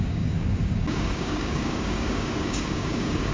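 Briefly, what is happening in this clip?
CFM56-5B jet engine igniter plug sparking during an ignition system test.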